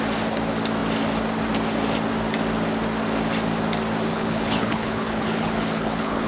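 A strand of chair cane being drawn through a hand-woven cane seat, with several brief, faint scratchy rasps as the cane slides against the woven strands, over a steady hum and hiss.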